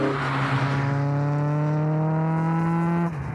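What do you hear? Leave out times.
Millington Diamond 2.7-litre four-cylinder twin-cam engine of an MST Mk2 restomod under hard acceleration.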